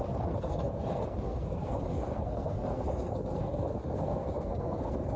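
Steady rumble of a moving car heard from inside the cabin, road and wind noise with no breaks.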